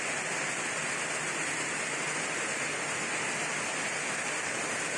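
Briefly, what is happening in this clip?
Heavy tropical downpour, a steady, unbroken hiss of pouring rain.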